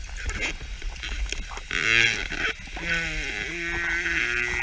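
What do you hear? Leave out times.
Underwater sound through an action camera's housing on a breath-hold dive: a steady low rumble of moving water with scattered clicks and crackles.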